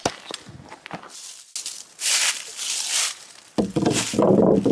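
Footsteps and rustling on dry fallen leaves, then louder knocks and scraping on wooden boards near the end.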